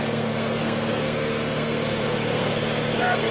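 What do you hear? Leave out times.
Steady drone of a small propeller plane's engine heard from inside the cabin in flight, an even hum with several held tones.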